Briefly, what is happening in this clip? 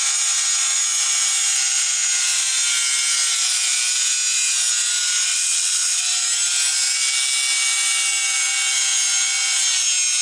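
Electric angle grinder cutting into a metal bracket clamped in a bench vise: a loud, steady whine and grinding.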